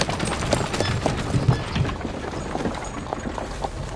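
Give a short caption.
Horses' hooves clip-clopping on stone paving as a horse-drawn carriage rolls along, a busy run of irregular knocks.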